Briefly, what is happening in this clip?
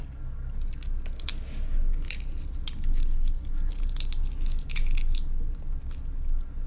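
Close-miked chewing and crunching on cooked crab, with many short clicks and crackles as pieces of crab shell are picked apart by hand. A steady low hum runs underneath.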